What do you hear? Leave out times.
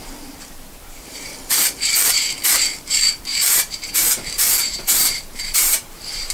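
Aerosol spray-paint can hissing in short bursts.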